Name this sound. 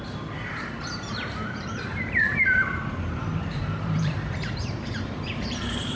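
oriole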